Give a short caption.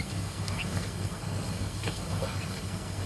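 Chukar partridge chicks peeping: repeated short, high, falling cheeps, over a steady low hum.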